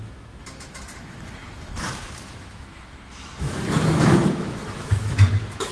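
Automatic weighing and bagging machine at work: sharp mechanical knocks and clicks, with a louder noisy rush lasting about a second, about four seconds in.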